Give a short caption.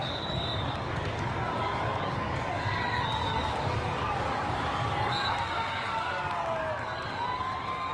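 Indoor volleyball play: the ball being hit and bouncing on the court floor amid a constant din of players' and spectators' voices.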